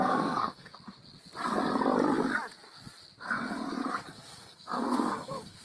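A cow blowing hard through its nose at a large constricting snake: four loud, breathy blasts, each under a second, about every second and a half.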